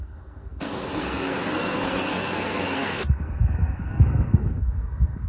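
Outdoor rain ambience. A low rumble gives way about half a second in to a loud, steady hiss of rain, which cuts off abruptly a couple of seconds later. Low, irregular thumps follow.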